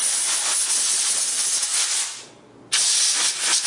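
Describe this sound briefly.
Compressed-air blow gun hissing in repeated blasts as it blows out a folding pocket knife.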